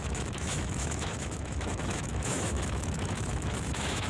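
Strong wind buffeting the microphone on a ferry's open deck in a storm-tossed sea: a loud, rough rush that wavers in gusts.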